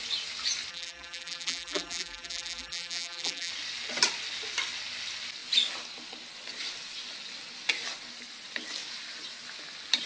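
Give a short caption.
Stew simmering and sizzling in a pan, with sharp clicks and knocks of ingredients and a utensil against the pan as the pot is stirred.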